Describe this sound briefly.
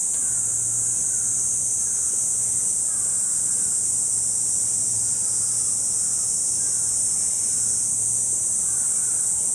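Cicadas chorusing in summer heat: a loud, steady, unbroken high-pitched drone, over a faint low hum.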